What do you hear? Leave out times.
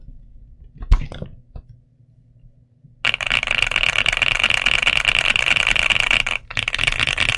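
Typing on an Ajazz AC100 aluminum mechanical keyboard with double-shot PBT Cherry-profile keycaps.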